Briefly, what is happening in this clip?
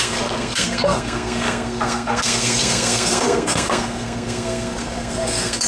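Dishes and metal utensils clattering.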